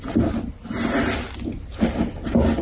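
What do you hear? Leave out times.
Silicone spatula mixing a thick, sticky legume-flour dough in a stainless steel bowl: soft irregular scraping and sticky squelching, with a couple of light knocks against the bowl.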